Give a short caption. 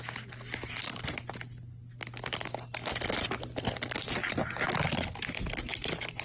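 Foil LEGO Minifigures blind-bag packet crinkling and crackling as hands squeeze and handle it, in irregular spells with brief pauses.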